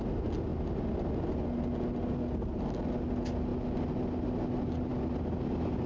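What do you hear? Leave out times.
Mazda RX-8 at a steady expressway cruise, heard inside the cabin: an even wash of tyre and road noise over the drone of its twin-rotor rotary engine. A low hum fades out and comes back a few times.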